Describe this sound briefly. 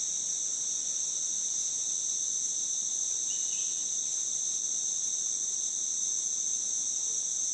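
Steady high-pitched chorus of forest insects, holding an even level throughout.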